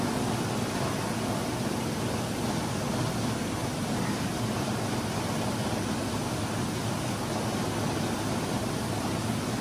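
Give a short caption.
Grain-store machinery running with a steady, even noise that does not change.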